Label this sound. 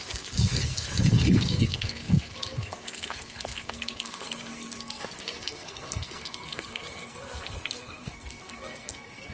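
fountain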